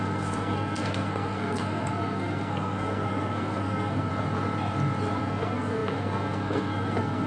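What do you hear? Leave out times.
Steady mechanical hum made of several steady tones, with faint clicks and taps of fingers picking fish off a plate.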